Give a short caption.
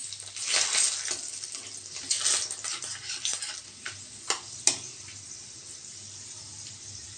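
Whole spices and bay leaves sizzling and spluttering in hot mustard oil in a kadai, stirred with a spatula.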